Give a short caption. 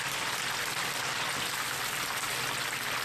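Battered chicken pieces deep-frying in a wok of hot oil: a steady, dense sizzle and bubbling.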